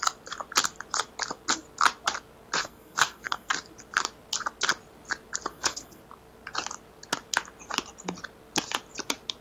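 Tarot cards being shuffled and handled: a quick, irregular run of short soft clicks and slaps, about three a second.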